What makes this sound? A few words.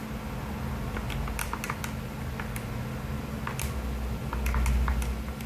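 keys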